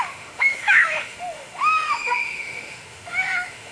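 Children's high-pitched calls and squeals: several short cries, one after another, some rising and falling in pitch.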